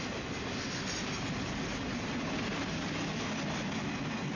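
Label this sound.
freight train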